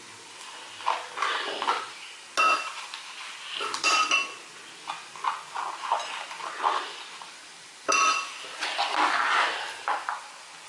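A spoon clinking and scraping against a ceramic cup and a bowl while scooping harissa and filling, with three sharp ringing clinks among softer taps and scrapes.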